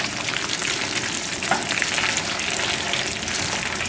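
Roux of vegetable oil and flour frying in a heavy-bottomed sauté pan, a faint steady sizzle with a few light ticks.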